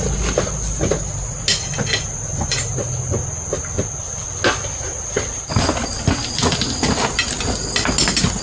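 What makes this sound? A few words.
footsteps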